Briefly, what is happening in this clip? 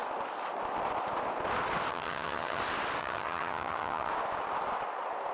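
Loud wind rush on the front-seat onboard microphone of a Bolliger & Mabillard giga coaster at speed, mixed with the train running on its steel track.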